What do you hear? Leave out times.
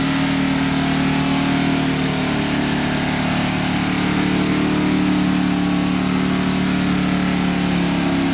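Square-body Chevrolet pickup's engine held at high revs as the truck bogs down in deep mud.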